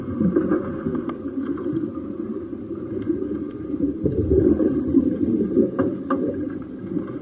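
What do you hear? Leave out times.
Underwater camera sound of scuba divers breathing through their regulators.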